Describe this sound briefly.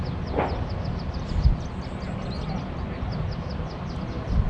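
A hiker's footsteps and trekking-pole taps on stone paving over a steady low rumble of movement on the microphone, with a couple of heavier thuds.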